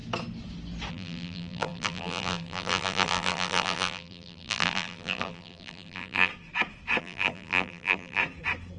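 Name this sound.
wood rasping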